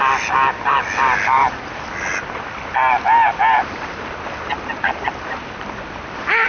Seneffe, Belgium - Very quiet ambiance at the canal
Near an old and disused canal, birds are searching food in the water : Common Moorhen, Eurasian Coot, Mallard, unhappy geese. Ambiance is very very quiet during the winter beginning.